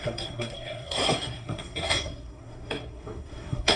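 Metal bathtub spout being screwed onto its threaded pipe by a gloved hand: a series of light metallic clinks and scrapes, the loudest near the end.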